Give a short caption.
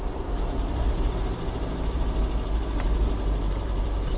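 Car engine and wet-road tyre noise heard from inside the cabin while driving.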